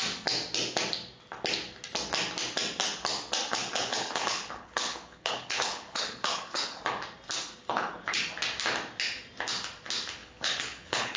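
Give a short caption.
Fingers peeling and crinkling the foil wrapper of a Kinder Joy–style plastic chocolate egg.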